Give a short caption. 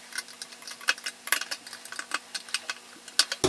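Rubber bands being worked off the plastic pegs of a Rainbow Loom with a metal crochet hook.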